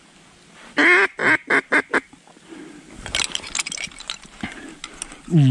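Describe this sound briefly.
Mallard hen-type quacking in repeated runs of four to seven quick quacks, each run falling away.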